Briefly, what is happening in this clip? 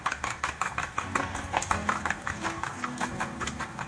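Egg being beaten into seasoned flour in a plastic bowl.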